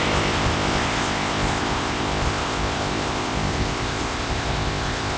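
Steady, even rushing noise of water, with rain falling on the river.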